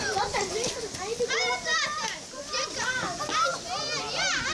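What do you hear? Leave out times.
Many children's voices chattering and calling out over one another, high-pitched and excited.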